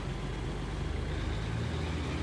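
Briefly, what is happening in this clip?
An SRT THN-class diesel railcar's engines throttle up as the train pulls away from the platform.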